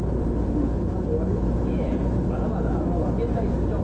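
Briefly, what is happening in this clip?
JR Shikoku 7000 series electric train with Hitachi GTO-VVVF drive, heard from inside the car running at a steady speed: a loud, continuous rumble of wheels on rail with a steady low hum.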